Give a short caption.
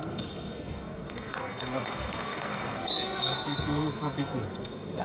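A basketball bouncing on the court during a game.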